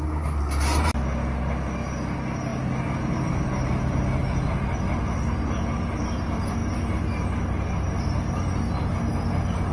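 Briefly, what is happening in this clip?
Crawler bulldozer's diesel engine running steadily under load, with its steel tracks squealing and clanking as it pushes crushed stone.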